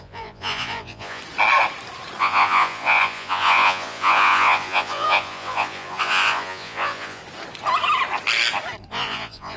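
A flock of flamingos calling: many short calls overlapping one another, louder from about a second in until near the end.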